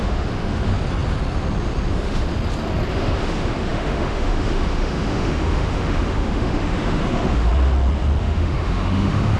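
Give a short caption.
Steady city street ambience: road traffic noise with a heavy low rumble, heard from a moving bicycle.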